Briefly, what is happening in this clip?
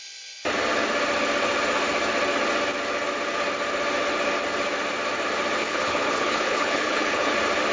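Metal lathe running as it turns down a steel bar with a carbide-insert tool: a steady machine whine with a cutting hiss.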